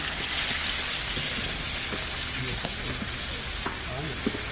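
Pork pieces frying in lard in a large pan, with a steady sizzling hiss and a few sharp pops, while the water from the meat is still cooking off.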